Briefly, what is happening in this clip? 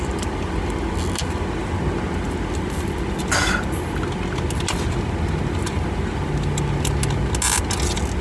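Handling of a small cardboard product box during unboxing: a few sharp clicks.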